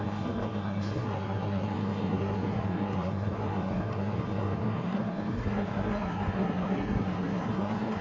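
PSR III Beaver Mini pipeline-inspection crawler's electric drive motors running as the robot drives and turns on a hard floor, a steady low hum.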